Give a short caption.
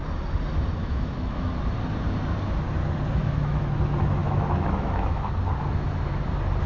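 Road traffic.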